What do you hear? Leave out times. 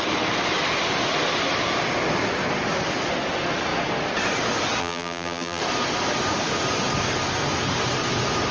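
Factory-floor noise from an automated truck body-shop line: a dense, steady rush of machinery and air.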